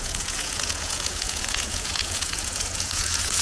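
Food frying in a pan: a steady sizzle with scattered pops and crackles that grows louder, with one sharp pop about three seconds in.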